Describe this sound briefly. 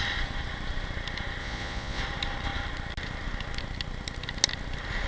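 Riding noise picked up by a bicycle-mounted camera: steady wind rumble on the microphone and road noise, with many small clicks and rattles from bumps, and a few brief louder hissing swells.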